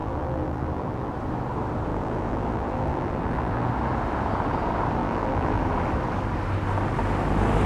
Berlin: Vermessungspunkt Friedel- / Pflügerstraße - Klangvermessung Kreuzkölln ::: 24.12.2011 ::: 14:58